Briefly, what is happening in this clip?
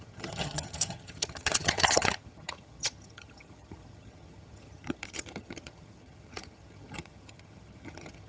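Close-miked crunching and chewing of M&M's candy-coated chocolates, dense and loud for about the first two-thirds.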